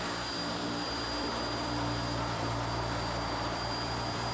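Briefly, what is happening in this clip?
Small handheld electric sheet-metal shear running and cutting through a sheet of thin metal.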